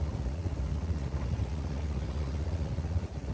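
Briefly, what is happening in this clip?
A sailboat's inboard engine running steadily under way, a low, even drone.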